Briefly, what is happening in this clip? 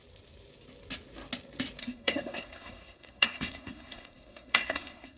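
Diced chicken frying in a metal pot.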